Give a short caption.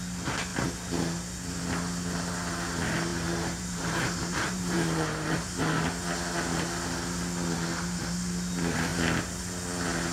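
Ryobi 40V battery string trimmer running with a steady hum while cutting tall centipede grass, its pitch dipping briefly a couple of times as the line bogs in the thick growth, with scattered ticks of grass and debris hitting the line.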